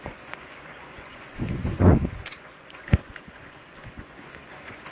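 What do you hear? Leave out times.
Mostly quiet room tone.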